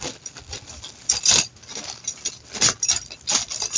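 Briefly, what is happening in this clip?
Small plastic Lego pieces being handled: irregular sharp clicks, rattles and crackly rustling.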